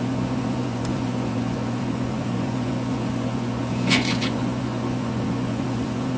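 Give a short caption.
Steady low hum.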